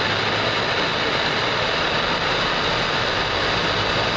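Handheld gas torch flame hissing steadily while heating a copper pipe joint for soldering; the sound cuts off suddenly near the end.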